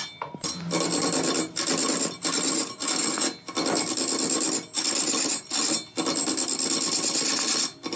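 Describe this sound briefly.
A tool scraping and cutting into a spinning wooden workpiece on a wood lathe.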